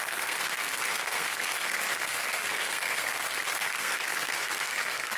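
Studio audience applauding steadily for a correct answer, a dense even clatter of many hands clapping.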